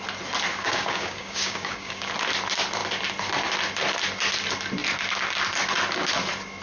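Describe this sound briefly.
Clear plastic bag crinkling and rustling in irregular bursts as hands pack a chicken into it and press it flat.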